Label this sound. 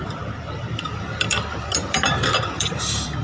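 ratchet wrench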